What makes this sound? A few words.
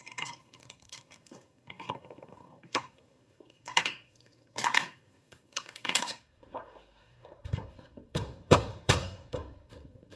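drill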